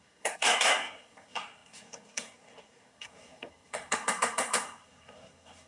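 Thin wooden strips knocking and clattering against each other and the tabletop as they are handled: a few sharp knocks about half a second in, then a quick run of about eight light clacks around four seconds in.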